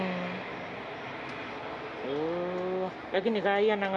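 A woman's voice: a brief sound just after the start, a drawn-out sound about halfway through, then quick speech-like utterances near the end, over steady background noise.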